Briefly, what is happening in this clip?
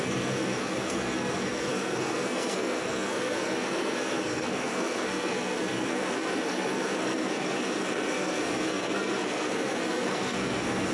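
Lockheed L-188 Electra's four Allison 501 turboprop engines running steadily on the ground, heard from inside the cockpit as an even drone with a steady low hum.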